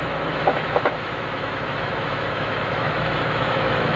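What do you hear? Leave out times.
International 3688 super stock pulling tractor's engine running steadily and gradually getting louder.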